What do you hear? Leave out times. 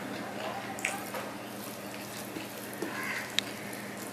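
Close-up eating sounds: fingers mixing and squishing rice and curry on a stainless steel plate, with wet chewing and lip smacking. Many small irregular clicks and smacks, over a steady low hum.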